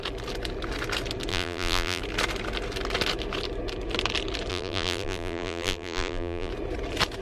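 A thin plastic snack packet crinkling as dried fruit is shaken out of it into a paper cup: a quick, irregular run of crackles and small ticks, over the steady low hum of a car cabin.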